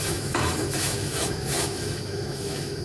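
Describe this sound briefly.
Wooden spatula stirring semolina as it dry-roasts in a steel pan: a soft, steady scraping of the spatula through the grains, with a few sharp knocks of wood on the pan.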